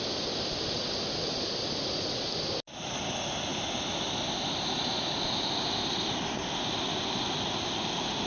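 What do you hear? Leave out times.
Steady rushing of river rapids spilling over a weir, a continuous noise with no voices.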